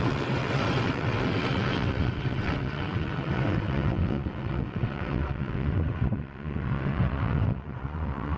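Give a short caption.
Airbus A380's four jet engines at takeoff power as the airliner lifts off and climbs away: a loud, steady jet roar.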